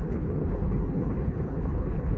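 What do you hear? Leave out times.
Steady cabin rumble inside an Airbus A320-232 airliner, even and unchanging.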